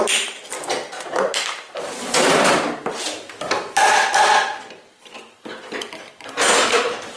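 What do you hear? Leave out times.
Claw hammer striking a wood chisel to chop the waste out of a kerfed lap joint in a wooden beam.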